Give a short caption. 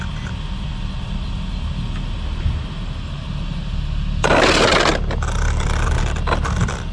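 ARRMA Fireteam RC truck lurching in short spurts on concrete, its chassis rattling and scraping.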